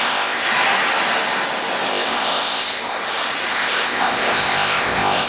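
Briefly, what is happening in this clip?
Oxy-fuel brazing torch burning with a steady hiss of the flame, held on a cast-iron part to bring it toward red heat before bronze brazing.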